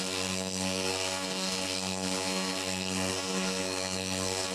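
Engines of a large radio-controlled PBY Catalina model flying boat running steadily on the ground, the model held by its wingtips. The sound is a steady hum with a slow, regular pulsing beat.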